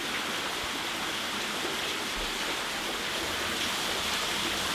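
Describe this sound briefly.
Water pouring in sheets from the roof and down the brick wall of a tunnel, splashing onto the stone floor: a steady rushing patter that slowly grows louder.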